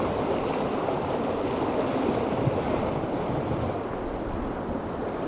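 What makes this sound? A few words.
sea waves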